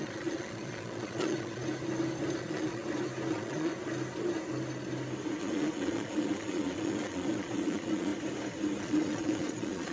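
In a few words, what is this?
machine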